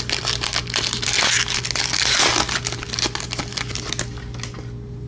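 Foil wrapper of a trading card pack crinkling and tearing as it is pulled open by hand. The crinkling is busiest over the first three seconds, loudest about one and a half and two and a half seconds in, then thins to light rustling as the cards come out.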